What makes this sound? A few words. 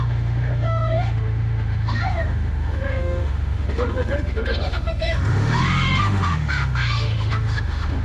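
UTV engine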